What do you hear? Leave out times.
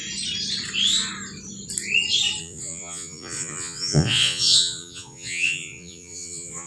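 Alexandrine parakeets giving a run of short, rising chirps.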